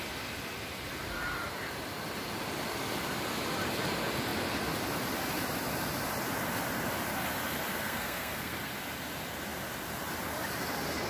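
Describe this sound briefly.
Atlantic Ocean surf: small waves breaking and washing up over the sand in a steady rush that swells and eases.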